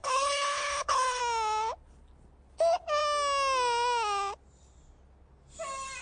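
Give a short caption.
Infant crying.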